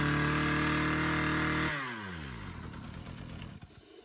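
Mitsubishi TBE 27cc two-stroke brush cutter engine running at high revs. About two seconds in the throttle is let go and the revs wind down with a falling pitch, fading toward the end.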